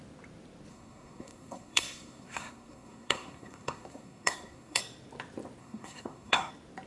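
A metal spoon stirs grated cassava and coconut milk in a ceramic bowl, clinking against the bowl about ten times in irregular strokes from about two seconds in.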